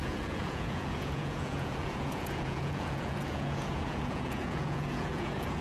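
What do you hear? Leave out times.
Steady traffic noise from a busy city street, with snatches of passers-by's voices.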